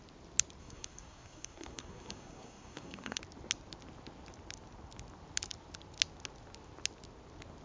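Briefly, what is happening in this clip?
Wood fire burning in a fire stand, crackling with many sharp, irregular pops over a steady low rumble.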